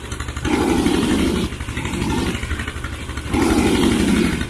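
A small engine running steadily with an even low throb, under the sloshing of thick mud and water as a hand net is dragged and scooped through a drained pond.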